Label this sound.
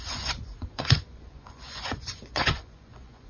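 postcards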